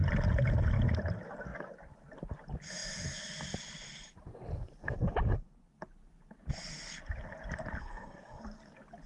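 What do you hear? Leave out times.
Scuba diver breathing through a regulator underwater: short hissing inhalations alternate with three long bursts of exhaled bubbles.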